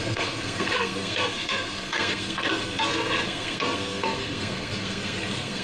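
A metal spoon stirring sweet and sour sauce in a pot, scraping and clinking against the pot about twice a second, and stopping about four seconds in. A steady sizzle runs underneath.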